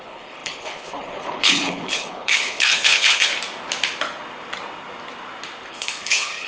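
Cooked crab shell being cracked and snapped apart by hand, a quick run of sharp cracks and clicks as the claws are worked open, with a short falling squeak and a louder crunch near the end.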